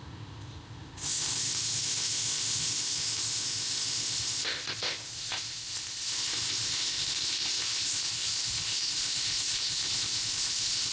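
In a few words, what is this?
frying onions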